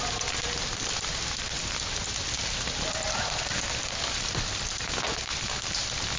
Kejimkujik National Park Campers Singing, rain, flickering fire